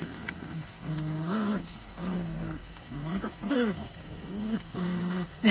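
Cane Corso puppies growling in play while tugging on a rope toy: a string of short growls, about one or two a second, with a louder one near the end.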